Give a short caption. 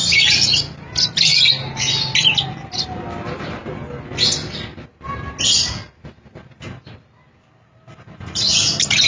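Lovebirds chirping in short, high bursts with brief pauses between them.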